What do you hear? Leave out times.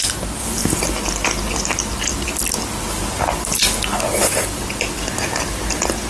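Close-up mouth sounds of a person chewing and eating baked julienne, with sharp clicks here and there, among them a fork against the glass baking dish.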